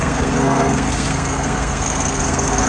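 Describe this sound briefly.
O gauge live steam LNER Q6 locomotive running steadily along the track at the head of a long goods train, a continuous running sound of the engine and wagons on the rails.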